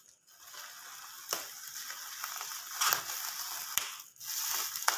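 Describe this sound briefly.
Shiny plastic packaging wrap crinkling and crackling as it is handled and pulled off a parcel, with irregular rustling and a few sharp snaps.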